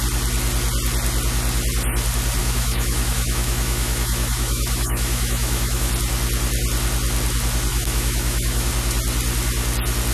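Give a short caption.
Steady electrical hum with a stack of overtones under a constant hiss, unchanging throughout.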